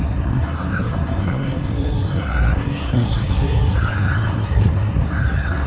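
A bird repeating a short chirp that rises and falls, four times, about a second and a half apart, over a steady low background rumble.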